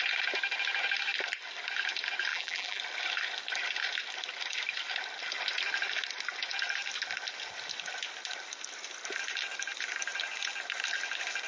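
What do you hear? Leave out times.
Underwater ambience: a steady wash of water noise with frequent sharp clicks and crackles at irregular intervals.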